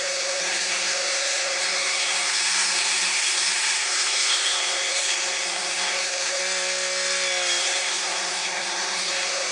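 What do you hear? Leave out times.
Kubota compact tractor's diesel engine running steadily under load, its note sagging briefly a few times as the front-loader bucket pushes and levels dirt.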